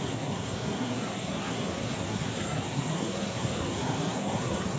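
Ocean surf breaking on the beach: a steady rushing wash of waves.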